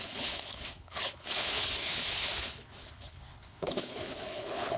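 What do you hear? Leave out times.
Snow shovel blade scraping snow across pavement in about four long pushes.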